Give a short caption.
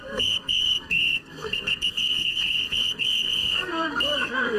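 A high-pitched whistle blown again and again.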